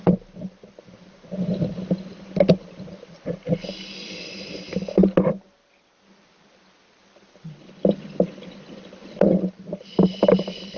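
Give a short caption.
Underwater scuba diver breathing through a regulator.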